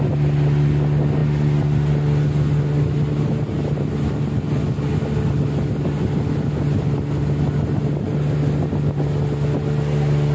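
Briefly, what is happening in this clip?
Small open boat's engine running steadily under way, a constant low drone that holds the same pitch throughout, over the rush of water past the hull.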